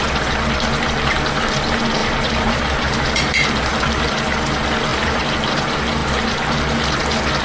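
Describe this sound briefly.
Rice porridge simmering in a steel pot, a faint steady bubbling with small pops, over a low steady hum.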